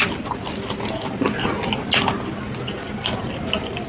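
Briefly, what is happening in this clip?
A person chewing a mouthful of rice and curry close to the microphone, with soft wet mouth noises and three sharp lip smacks or clicks.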